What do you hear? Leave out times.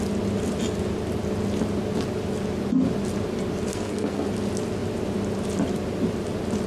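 Silicone spatula stirring and turning cooked rice and chicken in a stainless-steel Instant Pot inner pot: soft squishing scrapes with a few knocks of the spatula against the pot.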